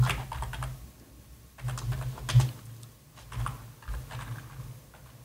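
Computer keyboard typing, quiet, in several short runs of keystrokes with pauses between them.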